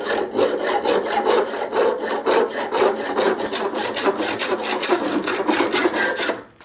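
Hacksaw cutting through a steel bolt: fast, even back-and-forth strokes of the blade rasping through the metal. It stops about six and a half seconds in.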